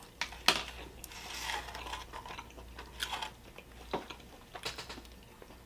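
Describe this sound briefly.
Close-miked handling of a large foil-wrapped burrito: foil wrapper crinkling and scattered small clicks.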